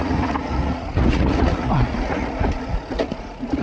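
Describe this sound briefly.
Mountain bike rolling down a dirt trail: tyre noise on dirt with the bike rattling over bumps.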